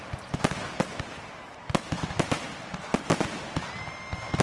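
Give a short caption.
Fireworks finale heard close up: aerial shells bursting in rapid succession, a dense, continuous barrage of bangs and crackles with no pause.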